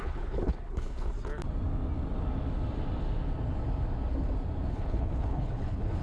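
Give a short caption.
Steady low rumble of street traffic with wind buffeting the microphone.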